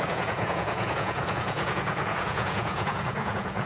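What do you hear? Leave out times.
LSWR S15 4-6-0 steam locomotive working hard as it hauls a passenger train past.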